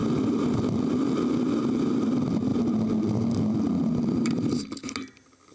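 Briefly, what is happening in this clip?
Steady wind and road noise on a bicycle-mounted camera's microphone while riding, loud and unbroken.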